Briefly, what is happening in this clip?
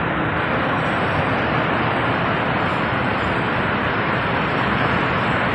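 Steady, even rush of road traffic noise, with no distinct passes or events.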